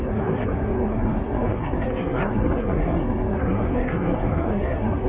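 Steady wind rush on the microphone with sea water washing against a small wooden fishing boat's hull, and a few faint clicks.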